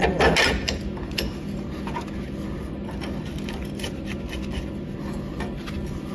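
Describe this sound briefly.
Metal parts being handled and knocked against each other.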